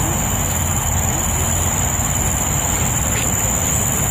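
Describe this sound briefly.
Insects giving a steady, unbroken high-pitched shrill drone, over a low background rumble.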